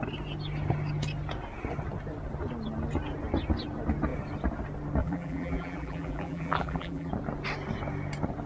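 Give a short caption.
Grey horse cantering on a sand arena: an irregular run of soft hoofbeats, with faint voices in the background.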